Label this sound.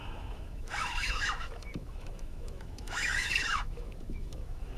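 fish splashing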